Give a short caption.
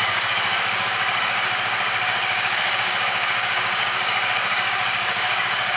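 Honda Rebel 300's single-cylinder four-stroke engine idling steadily, just after being started.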